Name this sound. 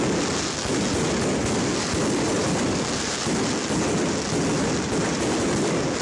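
fireworks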